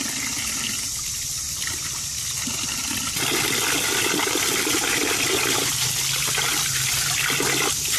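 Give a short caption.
Water pouring from a spout into a tiled basin and splashing around vegetables and fruit being washed by hand. The steady rush shifts in level and tone abruptly a few times.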